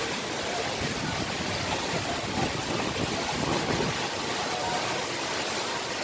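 Steady rush of flowing water, an even noise that holds without breaks.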